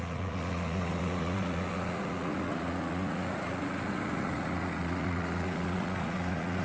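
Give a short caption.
Riding lawn tractor's engine running steadily under load with its mower deck cutting tall, thick grass, the engine note shifting slightly in pitch and loudness.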